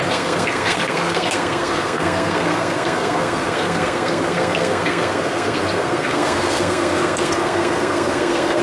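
Hot oil in a commercial deep fryer sizzling steadily with scattered crackles as battered braised pig's trotters fry in wire baskets.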